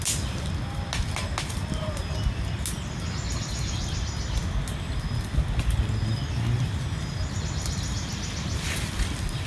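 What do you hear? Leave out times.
Water trickling over stream rocks with a steady high insect whine and small handling clicks.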